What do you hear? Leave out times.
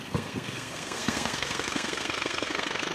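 Fiat S76 'Beast of Turin' racing car's huge 28.5-litre four-cylinder engine running under way, a loud rapid train of exhaust pulses as the car drives past.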